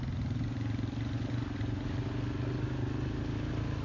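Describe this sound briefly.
Small dirt-bike engine running steadily at low trail speed, its note rising and falling a little as the rider works the throttle, with a few sharp clicks and clatter from riding over the rough trail.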